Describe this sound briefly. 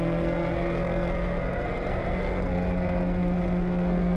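Fun Cup race car's 1.8-litre petrol engine running hard at racing speed, heard from onboard.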